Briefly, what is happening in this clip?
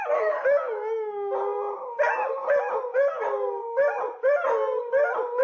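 A dog howls three long howls, each sliding slowly down in pitch.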